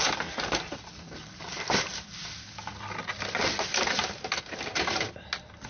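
Plastic packaging being handled: rustling and crinkling of a plastic bag with irregular clicks and knocks of hard plastic cases being moved.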